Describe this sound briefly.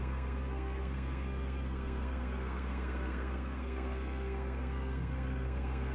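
Kubota L4701 tractor's diesel engine running at a steady speed as the tractor plows snow.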